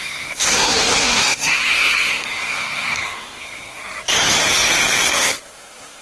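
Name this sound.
hiss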